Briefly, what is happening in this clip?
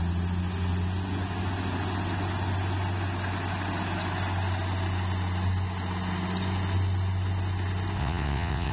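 Bulldozer's diesel engine running hard as it pushes dirt, its deep note dipping and climbing back several times.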